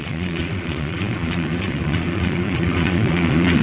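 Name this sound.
steam train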